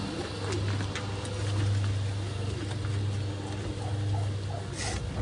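Pigeons cooing softly and repeatedly over a steady low hum, with a few faint clicks and a short rustle about five seconds in.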